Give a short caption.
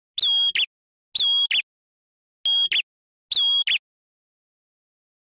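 Male red-headed tailorbird singing.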